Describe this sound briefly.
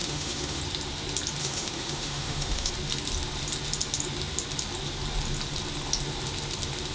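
Sliced garlic sizzling in oil in a nonstick frying pan, with a few knocks and clicks.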